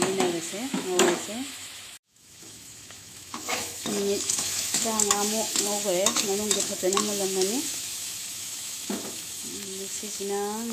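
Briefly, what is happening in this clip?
Snails stir-frying in a hot steel wok, sizzling steadily while a metal spatula scrapes and clinks against the pan in repeated strokes. A low voice-like sound is heard on and off in the background.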